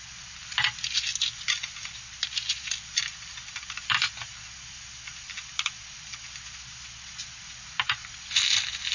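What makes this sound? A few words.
kitchenware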